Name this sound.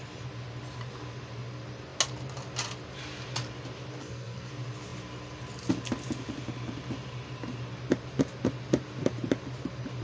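tapping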